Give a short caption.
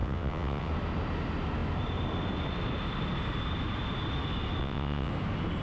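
Steady road traffic noise, vehicles passing on a city street, heard from a moving bicycle, with a few short high tones now and then.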